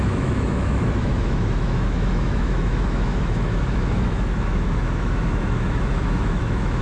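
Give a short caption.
Ikarus C42 ultralight's Rotax engine running at low power, with propeller and rushing-air noise as heard inside the cockpit during landing rollout.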